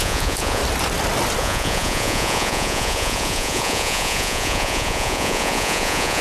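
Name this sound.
ocean waves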